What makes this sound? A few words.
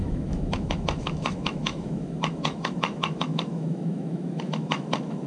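paintbrush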